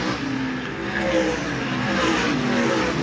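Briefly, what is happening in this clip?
Several race car engines running laps at speed. Their pitch sweeps up and down again and again as cars pass by one after another.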